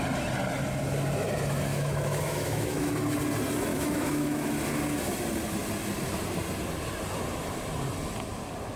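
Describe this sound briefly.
Yamaha 100 hp two-stroke outboard running at speed as a rigid inflatable boat planes past, over a dense hiss of spray and wind.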